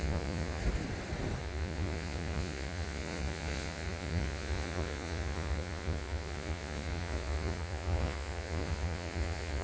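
Sea waves washing and breaking against the shore rocks, with wind buffeting the microphone in irregular gusts.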